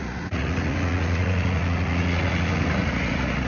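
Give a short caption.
Hustler Hyperdrive zero-turn mower's V-twin engine running at speed as its deck cuts through tall grass and brush, a steady hum whose pitch wavers slightly under load.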